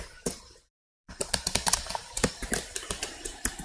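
Typing on a computer keyboard: a fast run of key clicks, with a short break about a second in.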